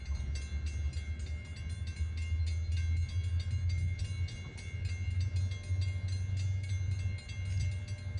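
Four-unit consist of first-generation EMD diesel locomotives (a GP30 leading a GP9, GP7u and GP9H) working a freight train, their engines giving a deep, steady rumble. A rapid, even clicking and a few faint steady high tones sit over it.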